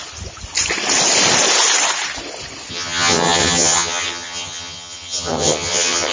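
Small waves washing in and splashing against shoreline rocks, one surge about every two seconds.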